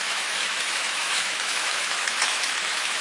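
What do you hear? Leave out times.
Steady rain: a dense, even hiss of falling drops.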